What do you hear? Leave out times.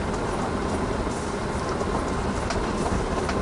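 Steady road and engine rumble inside a Tata Safari SUV's cabin as it drives along a construction-site service road.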